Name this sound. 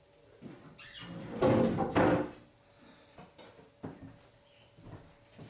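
cupboard door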